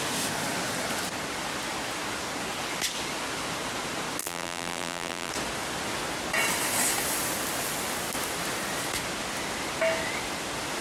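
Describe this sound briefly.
Steady hiss of rain, with a dozen or so sharp knocks and clinks at irregular moments, a few of them ringing briefly like metal or glass.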